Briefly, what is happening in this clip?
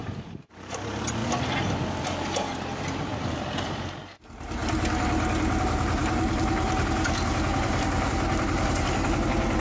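Tractor's diesel engine running steadily under load while pulling a mounted plough through the soil.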